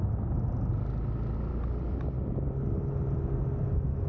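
Scooter engine running at low road speed, a steady low drone heard from the rider's seat along with tyre and road noise.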